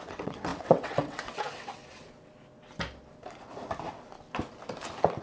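Small cardboard box handled by gloved hands: flaps pulled open and card rubbing and tapping in scattered short clicks and rustles, with a quieter pause about one and a half to two and a half seconds in.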